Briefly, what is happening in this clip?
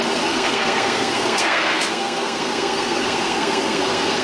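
Steady, loud cabin noise inside an Isuzu route bus: a constant hum with a high whine above it, broken by several brief hisses.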